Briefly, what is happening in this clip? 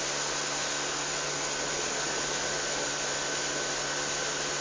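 Small boat's outboard motor running steadily at speed, one even drone with no change in pitch, over the hiss of water rushing past the hull and wake.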